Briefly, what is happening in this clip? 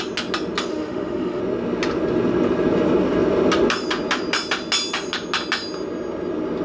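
Hand hammer striking red-hot, roughly 1 mm steel drum sheet held in a vise, bending it over.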